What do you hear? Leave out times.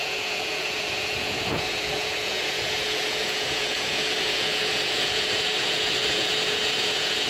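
Anycubic Kobra Max 3D printer running mid-print: its cooling fans whir steadily over a steady hum.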